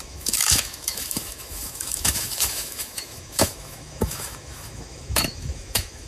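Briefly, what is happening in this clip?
Axe chopping into a log: a few scattered strikes.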